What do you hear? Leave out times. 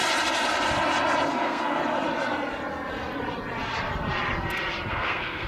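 Radio-controlled T-45 model jet making two passes. Each pass is a loud jet whine that falls in pitch as the plane goes by.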